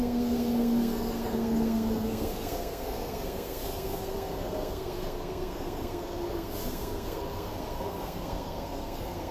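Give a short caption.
Interior of a China-built MTR Tuen Ma Line C-train braking into a station.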